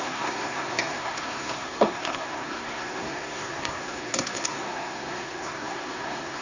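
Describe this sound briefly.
A few short, sharp plastic clicks.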